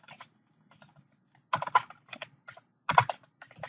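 Computer keyboard typing: a few keystrokes, a short pause, then two quick runs of key clicks as a terminal command is typed and entered.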